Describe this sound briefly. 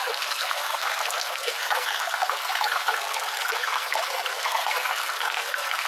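A small creek waterfall spilling over tree roots, trickling and splashing steadily, with rain falling on the leaves around it. It is a light, splashy sound with no deep rumble.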